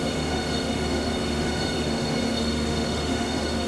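Cessna 172's piston engine and propeller running steadily in level flight, heard inside the cabin as an even drone with a fixed set of tones.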